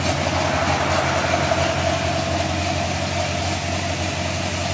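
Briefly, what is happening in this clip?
Chevrolet C10 pickup's engine idling steadily, a low, even running note.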